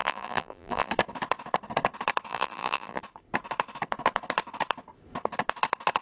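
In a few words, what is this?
cleaver chopping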